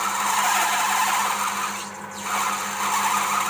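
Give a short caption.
Small metal lathe motor starting and running with a steady hum. For most of the time a cutting tool takes a first roughing pass along a spinning metal bar, turning its diameter down, and the cut adds a rough hiss over the hum with one brief break early on. The cut ends, the motor runs on alone.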